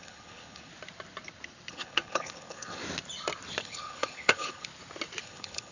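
Lauki (bottle gourd) kofta balls sizzling in hot refined oil in a kadhai. Over the hiss come many short clicks and scrapes as a metal ladle scoops the balls out onto a steel plate, the sharpest about four seconds in.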